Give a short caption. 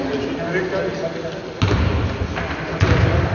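A basketball bouncing and being dribbled on a wooden court, with repeated sharp bounces through the whole stretch, among players' voices in a large arena.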